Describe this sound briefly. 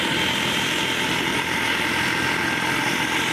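Radio-controlled model helicopter's small gas turbine running with a steady high whine, its rotor turning.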